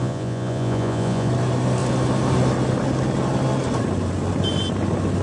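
Engine of the vehicle carrying the camera, running steadily behind galloping racehorses over a rushing noise; its note drops about four seconds in as it eases off.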